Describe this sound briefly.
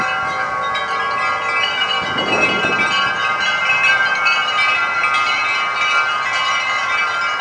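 Wind chimes ringing, many overlapping sustained tones that slowly grow fainter.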